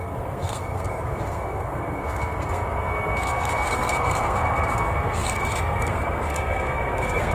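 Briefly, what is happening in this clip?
Boeing 747-400 jet engines at takeoff thrust as the airliner lifts off and climbs past.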